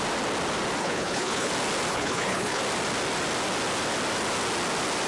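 Loud, steady rushing noise of ocean surf and wind on the camcorder microphone, even and unbroken.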